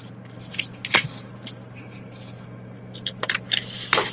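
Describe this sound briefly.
White ABS support material cracking and snapping as it is picked and pried off a 3D-printed buckle with pliers and a knife: irregular sharp cracks and crackles.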